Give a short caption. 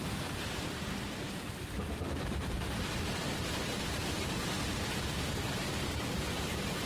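Water churning and rushing in a small coastal cargo ship's propeller wash as it comes alongside the quay, over a low steady rumble.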